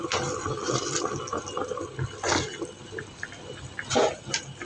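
Chicken broth simmering in a pan: faint bubbling with a few brief pops.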